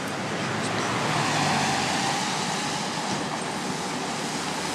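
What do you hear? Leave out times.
Traffic passing on a wet road, tyre hiss swelling and fading.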